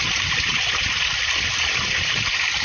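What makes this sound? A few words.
stream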